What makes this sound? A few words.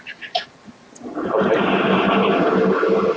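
heater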